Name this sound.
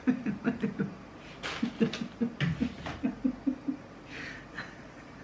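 laughter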